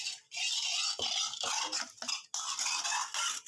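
A spoon stirring and scraping chutney ingredients inside a stainless-steel mixer-grinder jar, in irregular strokes.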